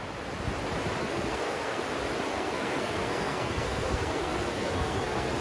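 Rushing water: a shallow, fast stream tumbling over rocks below a weir, a steady rush that grows a little louder about half a second in.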